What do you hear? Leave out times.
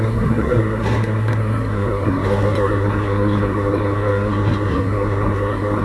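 JCB 3DX backhoe loader's diesel engine running steadily while the backhoe arm digs.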